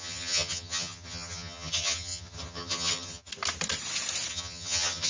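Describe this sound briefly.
Cat washing itself: irregular clicks and rasps of its tongue licking its fur.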